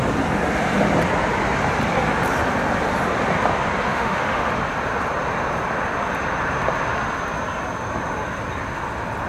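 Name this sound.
road traffic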